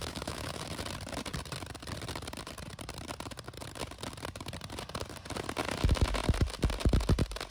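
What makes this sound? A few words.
firework fountain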